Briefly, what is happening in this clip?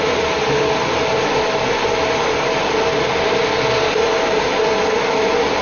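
Cooling fans of a 20 W fiber laser marking machine running steadily: an even whirring rush with a constant hum.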